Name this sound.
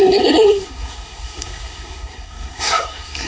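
person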